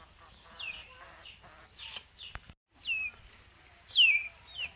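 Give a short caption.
Chickens calling.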